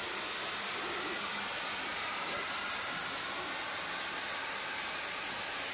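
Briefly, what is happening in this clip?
Sauber vacuum cleaner running steadily as its nozzle is drawn over fabric curtains, a loud rushing whine that wavers slightly in pitch.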